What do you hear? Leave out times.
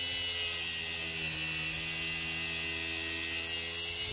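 Ryobi angle grinder running under load as it grinds the rubber out of an old sway bar bush, burning the rubber.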